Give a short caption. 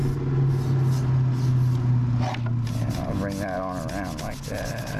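Cloth rag wiping wood stain onto a pine board in quick, repeated rubbing strokes.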